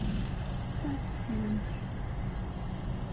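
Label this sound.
ambient noise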